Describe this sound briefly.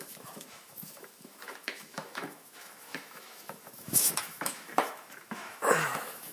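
Clicks, knocks and scrapes of the Tacx Blue Matic trainer's metal frame and leg tubes with their rubber feet being handled and fitted together on a table.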